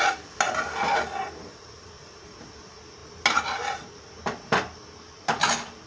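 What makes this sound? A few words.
spatula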